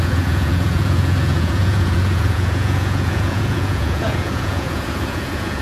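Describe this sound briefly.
A tyre inflator gauge on a motorcycle tyre valve releasing short bursts of compressed-air hiss while the pressure is set to 33 psi.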